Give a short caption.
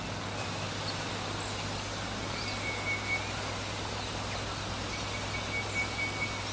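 Grey francolin (Indian grey partridge) calling: repeated series of short, high chirping notes in several bouts.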